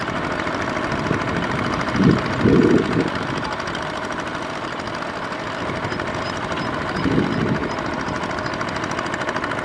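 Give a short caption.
Two-wheel walking tractor's single-cylinder diesel engine running steadily under load, with mud and water sloshing and splashing as its steel cage wheels churn through the flooded paddy.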